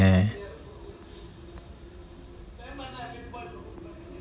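Steady high-pitched trilling of insects, held without a break, over faint street ambience. A man's voice says something brief right at the start.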